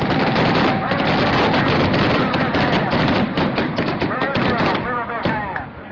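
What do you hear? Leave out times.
Aerial fireworks going off in a rapid barrage: many overlapping bangs and crackles.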